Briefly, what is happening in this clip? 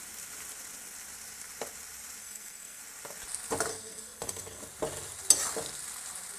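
Sliced onions sizzling in hot oil in a pan, stirred with a perforated steel spatula that scrapes and clinks against the pan at irregular moments.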